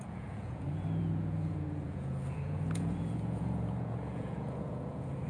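An engine running in a steady low drone that swells in about a second in and holds, with a faint click partway through.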